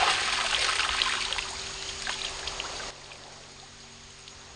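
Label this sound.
water splashing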